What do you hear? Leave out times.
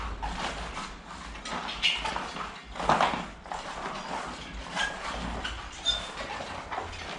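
Bicycle tyre being worked by hand on its wheel rim to repair a flat: rubber rubbing and scraping against the rim, with irregular small clicks and knocks.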